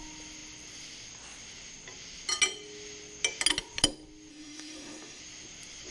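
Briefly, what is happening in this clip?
Steel wrenches clinking and ringing against a harmonic balancer installer tool in three short bursts of knocks, as the installer's nut is worked round to press the balancer onto a Chevy small-block's crankshaft snout. A steady hiss runs underneath.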